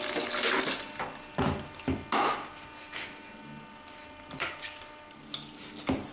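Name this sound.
water dispenser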